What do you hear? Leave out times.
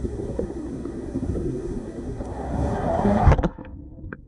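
Creek water splashing and flowing around a camera held at the surface of a shallow creek.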